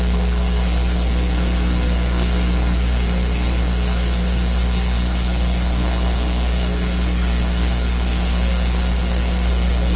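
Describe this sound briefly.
Steady electrical hum with a constant hiss, unchanging throughout; no other sound.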